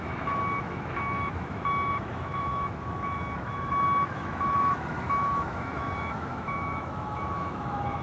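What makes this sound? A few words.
reversing alarm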